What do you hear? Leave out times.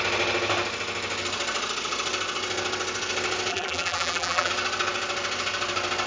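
Scroll saw running, its blade cutting through a block of very hard plum wood.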